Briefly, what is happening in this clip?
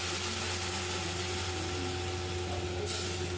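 Water poured into hot oil with onions and spices in a steel pan sizzles loudly.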